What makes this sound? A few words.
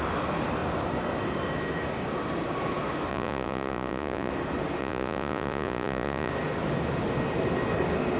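jet engine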